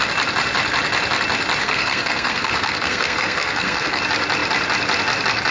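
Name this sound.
paper machine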